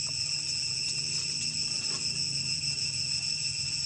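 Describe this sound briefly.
Steady insect chorus: a continuous high-pitched drone held at a few fixed pitches, over a low steady hum.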